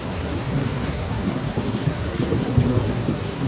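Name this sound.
thunderstorm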